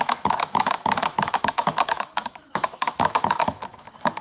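Metal wire whisk beating a liquid mixture in a glass measuring cup, a fast run of clinks against the glass with a brief pause a little over halfway through.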